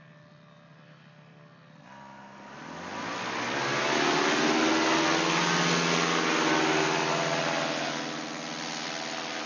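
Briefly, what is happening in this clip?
Paramotor engine and propeller droning steadily at a distance.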